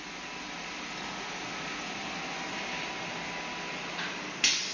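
Steady hum and hiss of factory-floor machinery and ventilation. About four and a half seconds in there is one sharp clack, followed by about a second of hiss.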